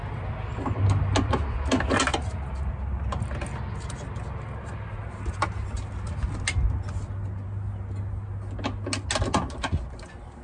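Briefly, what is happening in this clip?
Socket ratchet clicking in quick runs as a bolt at the top of a newly fitted aluminium radiator is turned, with pauses between runs.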